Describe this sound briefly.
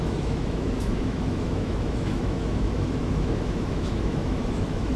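Alstom R151 metro train running, heard from inside the passenger cabin: a steady rumble of wheels and running gear, with occasional clicks.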